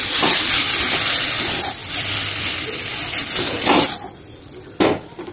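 Spiced mashed-potato filling sizzling in hot oil in a metal kadai, stirred with a metal spatula that scrapes the pan now and then. The sizzling falls away about four seconds in, followed by two short clicks.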